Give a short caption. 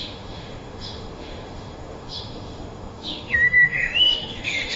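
Birdsong.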